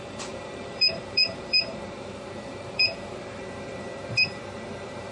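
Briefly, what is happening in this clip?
Laser cutter's control panel beeping on key presses while the head is jogged in small steps to line up a corner: seven short, high beeps, some in quick runs of two or three, over a steady machine hum.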